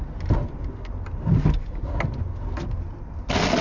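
Clicks and knocks as the lid of a portable car fridge-freezer is opened and handled, over a steady low rumble. Near the end a plastic bag of frozen vareniki is pulled out and crinkles loudly.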